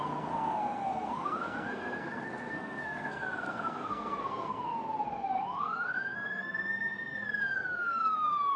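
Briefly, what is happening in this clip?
Street traffic noise.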